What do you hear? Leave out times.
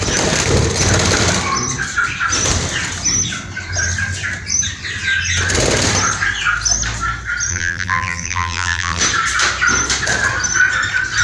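A flock of budgerigars chattering and chirping without pause, with a few louder bursts of fluttering wings.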